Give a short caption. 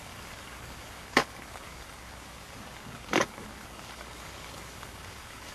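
Light rain falling steadily.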